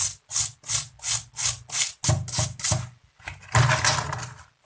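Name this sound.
scrubbing brush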